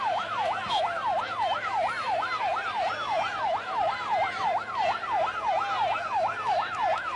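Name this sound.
siren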